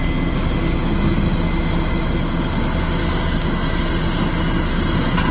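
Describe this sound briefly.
Vehicle engine running steadily, a low hum heard from inside the cab.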